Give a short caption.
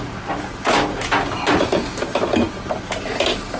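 Irregular clicks and light knocks from a microwave oven being handled and set up for a test run.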